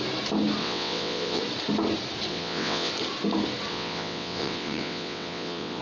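Hot oil sizzling in a kadhai as fried potato pieces are lifted out with a metal spatula, which knocks against the pan four times, roughly every one and a half seconds, the sharpest near the end.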